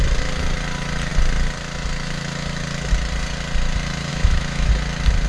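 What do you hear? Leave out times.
Small gasoline engine of an irrigation water pump running steadily, with an uneven low rumble over it.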